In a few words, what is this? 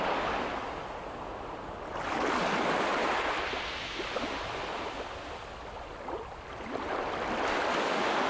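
ocean waves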